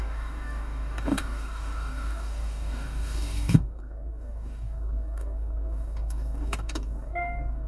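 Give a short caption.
Electric power-window motors of a Hyundai Santa Fe whining in several runs, each ending in a thud or click as the glass reaches its stop. Underneath runs the steady idle of its 2.0-litre turbo-diesel.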